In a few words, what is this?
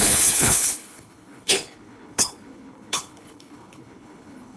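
pressure cooker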